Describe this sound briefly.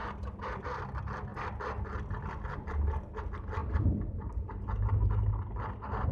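Sliding-gate operator motor running, its pinion driving the gate's toothed rack with a rapid, steady clicking rattle over a hum.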